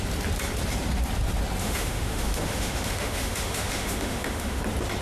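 Steady rain falling, with scattered individual drops tapping sharply, over a low rumble that swells briefly about a second in.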